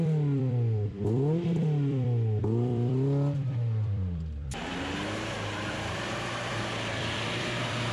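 Off-road 4x4 engines revving under load on a muddy climb. First, a small soft-top 4x4's engine revs up and down several times. About four and a half seconds in, the sound switches abruptly to a modified jeep's engine running more steadily under a loud rushing noise.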